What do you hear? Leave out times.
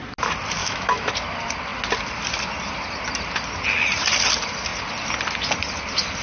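Scattered light clicks and knocks of dry sticks being handled and laid on a small open wood fire.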